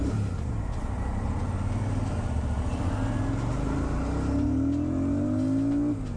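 Royal Enfield Super Meteor 650's 648 cc parallel-twin engine pulling under hard acceleration in a 0 to 100 km/h run, its pitch climbing steadily. Near the end the pitch drops sharply as it shifts up, then climbs again.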